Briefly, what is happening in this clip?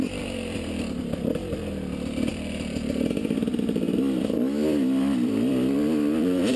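Two-stroke 300 cc enduro motorcycle engine (GasGas 300) running under constantly changing throttle on a rough dirt trail, its pitch rising and falling again and again as it revs and drops back, with occasional knocks from the bike over the ground.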